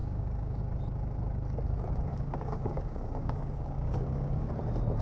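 Toyota Hilux four-wheel drive crawling down a steep, rocky track: a steady low engine rumble, with scattered short knocks and clicks.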